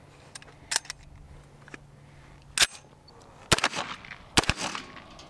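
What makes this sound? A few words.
rifle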